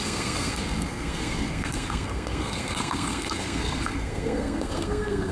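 A few soft, wet mouth clicks over a steady low background noise, with small squeaky sounds near the end.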